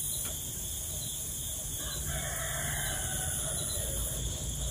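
A rooster crowing faintly, one long call starting about two seconds in, over a low steady rumble.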